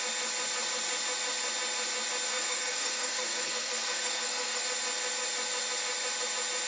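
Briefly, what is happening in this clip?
Tineco S3 wet/dry floor washer running its self-cleaning cycle in its dock: the motor runs steadily with a whine.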